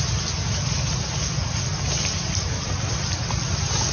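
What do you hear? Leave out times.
Forest ambience: a steady high-pitched insect drone over a low rumble, with a couple of faint clicks.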